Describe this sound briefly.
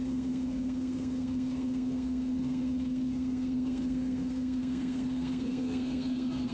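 Alexander Dennis Enviro 200 single-deck bus heard from inside the passenger saloon, its engine and automatic drivetrain making a steady drone while under way.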